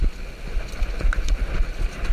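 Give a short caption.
Mountain bike descending a rough dirt trail: a steady low rumble of wind buffeting the microphone, with the bike rattling and knocking over bumps and the tyres hissing on the loose dirt.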